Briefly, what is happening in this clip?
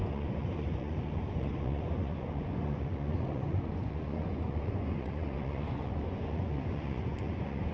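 Wind buffeting the microphone on open water: a steady, low rumbling noise with no breaks.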